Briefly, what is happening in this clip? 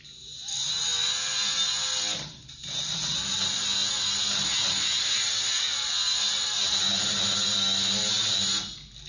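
Cordless power tool grinding rust off the face of a Toyota Tacoma's front wheel hub, with a steady high whine. It runs in bursts.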